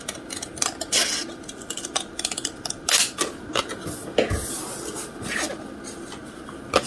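Scissors snipping through paper: a series of short, irregular snips, the loudest about three seconds in.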